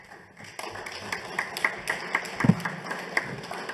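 Microphone handling noise at a lectern: a run of light, irregular taps and clicks, about three or four a second, with one low thump about two and a half seconds in.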